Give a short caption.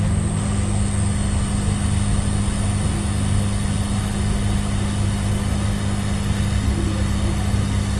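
Hot air rework station blowing steadily over a laptop motherboard to desolder failed capacitors, its fan running with a steady low hum.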